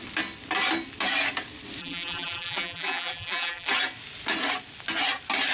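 Food sizzling in a frying pan while a utensil stirs and scrapes it in quick repeated strokes, about two or three a second.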